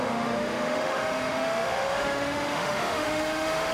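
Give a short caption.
Car engine on a chassis dyno.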